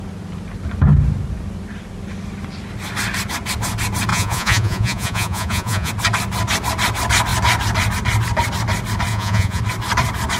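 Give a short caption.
Cloth-backed abrasive strip drawn rapidly back and forth around a knife's red handle, shoe-shine style, sanding it smooth.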